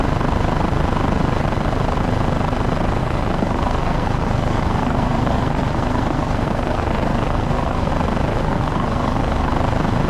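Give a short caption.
Steady low rumbling outdoor background noise, even throughout, with no distinct sound standing out.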